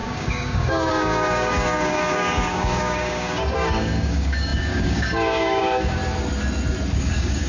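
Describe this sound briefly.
Diesel freight locomotive's multi-chime air horn sounding at a grade crossing.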